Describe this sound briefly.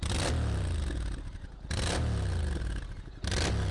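Honda Integra's 670 cc parallel-twin engine breathing through a GPR Deeptone racing slip-on silencer with its dB killer fitted: it fires up, idles with one short blip.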